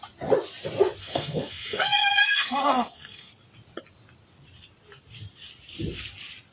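Newborn goat kid bleating once, loud, high and wavering, about two seconds in, followed at once by a short lower bleat. Soft low goat calls come before it, and goats rustle in straw.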